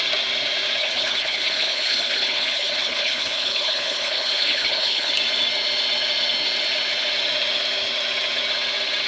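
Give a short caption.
Benchtop mini metal lathe running with a steady motor whine while the tool cuts the spinning workpiece.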